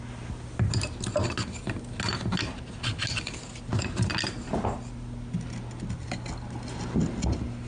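Rubber mallet tapping 5/16-inch wooden dowels into drilled holes in a wooden 1x2 rail: a series of irregular knocks and clicks, the two loudest about two and three seconds in.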